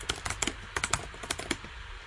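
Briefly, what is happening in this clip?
Typing on a computer keyboard: several short runs of quick key clicks with pauses between them.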